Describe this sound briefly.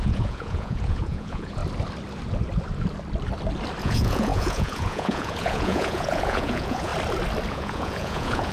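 Estuary water lapping and trickling at the shore, with low rumbling gusts of wind on the microphone now and then.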